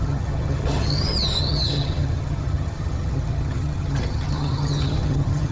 takasaki, small street, birds on wire
two birds chirping on a power wire, bicycle riders passing by - a car
international city scapes - social ambiences and topographic field recordings
3 August 2010, 13:22